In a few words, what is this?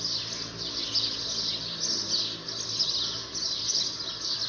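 birds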